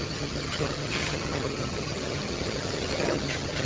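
Coach bus's diesel engine running with a steady low rumble as it rolls slowly onto a ferry's steel loading ramp. Metal clanks from the ramp under the wheels about a second in and again after three seconds.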